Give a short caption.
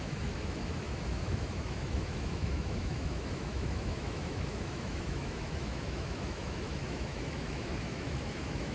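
Steady rushing of a large waterfall, Athirappilly Falls, its water pouring over the cliff at an even level throughout.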